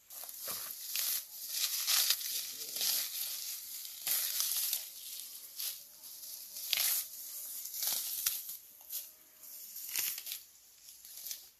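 Leafy greens being pulled up and snapped off by hand: a run of irregular rustling, tearing crackles.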